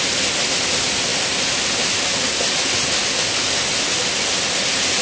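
Steady rush of stream water: an even, unbroken hiss with no separate splashes or knocks.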